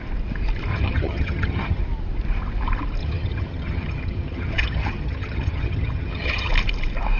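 Shallow water sloshing and splashing as a seine net is hauled through it by people wading, with a cluster of sharper splashes near the end.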